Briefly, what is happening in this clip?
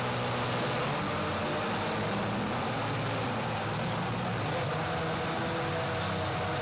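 Several demolition-derby SUVs and small trucks running and revving at once, a loud, continuous mix of engines rising and falling in pitch.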